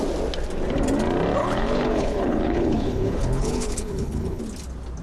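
The 6.4-litre HEMI V8 of a 2024 Jeep Wrangler Rubicon 392 revving up and down in repeated rising and falling surges as it is driven hard through loose gravel.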